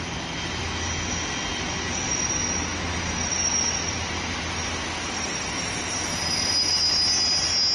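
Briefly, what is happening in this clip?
JR Hokkaido KiHa 283 series diesel express pulling into the platform and braking.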